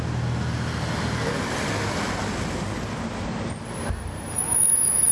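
A 2011 NABI 40-SFW transit bus with a Cummins ISL9 diesel engine, heard from inside the cabin, running with a steady low drone. About four seconds in the sound dips briefly, then grows louder, as when the bus pulls ahead under power. A thin high whine joins about three seconds in.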